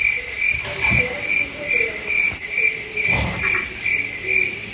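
Crickets chirping: a faint, evenly repeating high chirp a few times a second, with a softer wavering call lower down and a couple of soft low bumps.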